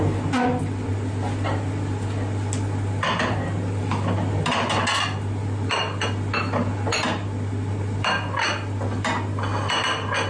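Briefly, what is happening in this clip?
Household clatter: irregular clinks and knocks of hard objects being handled, in clusters, over a steady low hum.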